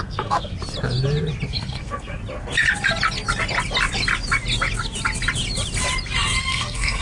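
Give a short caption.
A cage of young chickens peeping and cheeping continuously in short, high calls.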